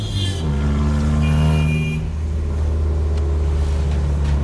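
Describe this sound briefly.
Hyundai i20 with a loud modified exhaust, its engine droning steadily as the car drives.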